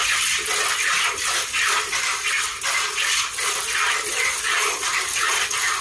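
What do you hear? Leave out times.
A cow being milked by hand.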